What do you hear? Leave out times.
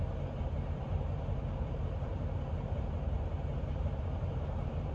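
Heritage NSW 44 class Alco diesel-electric locomotive approaching slowly, its engine running steadily.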